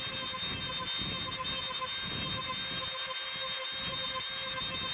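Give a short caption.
Handheld rotary tool with a small round burr whining steadily at high speed as it carves dimples into a wooden spoon handle, the burr's repeated bites into the wood adding a rough, uneven chatter underneath.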